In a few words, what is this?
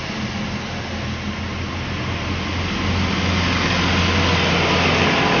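metal parts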